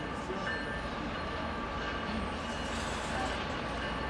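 Approaching CSX freight train led by a GE ES44AH diesel locomotive, its engine giving a steady low rumble.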